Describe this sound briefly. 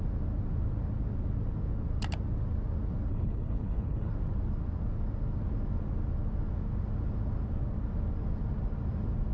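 Mercedes Actros truck cruising at motorway speed, heard from inside the cab: a steady low rumble of engine and road noise.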